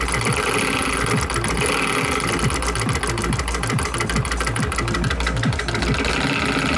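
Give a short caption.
Homemade single-cylinder solenoid engine with a mechanical switch, running fast after being sped up: a rapid, even clatter of the solenoid and its linkage. The clatter swells louder several times.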